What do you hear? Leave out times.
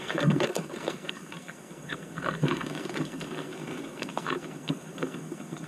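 Metal climbing and cabling hardware clicking and clinking irregularly, with rustling, as a climber handles gear in a tree.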